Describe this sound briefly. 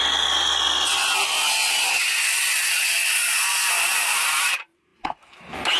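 Milwaukee M18 Fuel cordless circular saw cutting through a solid oak panel along a straightedge guide.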